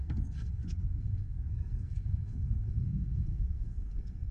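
Steady low rumble of wind buffeting the microphone on an open boat, with a few light clicks and taps in the first second.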